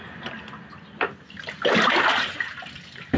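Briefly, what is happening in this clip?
Water sloshing and splashing in a flooded concrete pit, with a few louder sudden splashes.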